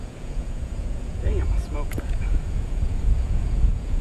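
Wind buffeting the microphone in an uneven low rumble on an open golf tee, with faint voices in the distance about halfway through.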